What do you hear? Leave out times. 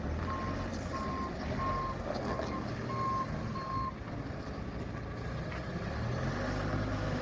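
Manitou MT1440 telehandler's diesel engine running as the machine drives.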